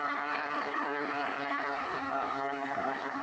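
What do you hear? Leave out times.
Twin DLE 20 single-cylinder two-stroke gasoline engines of a radio-controlled Cessna 310 scale model droning in flight.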